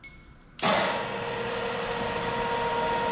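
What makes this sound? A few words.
drill press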